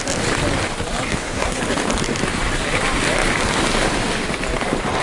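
Skis and ski boots scraping and crunching on snow as a skier moves slowly across the top of a piste, with faint voices of other skiers.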